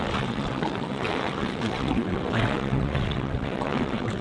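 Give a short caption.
Wind buffeting the microphone over choppy water slapping and splashing around the anchored boat.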